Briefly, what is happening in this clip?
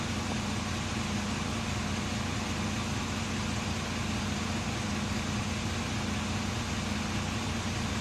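Karosa B 961E articulated city bus's diesel engine idling steadily, heard from inside the passenger cabin.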